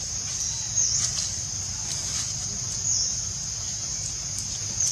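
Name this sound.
insects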